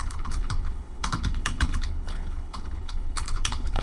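Typing on a computer keyboard: a quick, irregular run of keystrokes as a line of code is entered, over a steady low hum.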